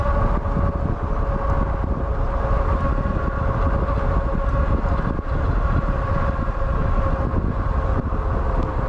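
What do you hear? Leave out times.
Hub motors of a Wallke H9 AWD e-bike whining steadily under way.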